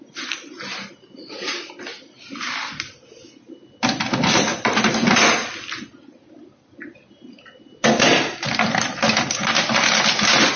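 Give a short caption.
A bunch of keys jangling and a key rattling in the lock of a small metal shoe locker, the sheet-metal locker clattering.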